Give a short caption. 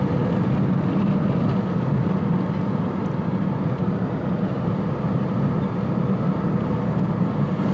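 A 2003 Toyota Camry's engine and road noise heard from inside the cabin while driving.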